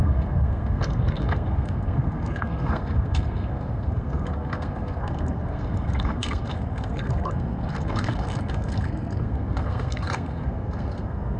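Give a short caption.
Water lapping and splashing against a paddleboard's hull, with many small irregular splashes over a steady low rumble.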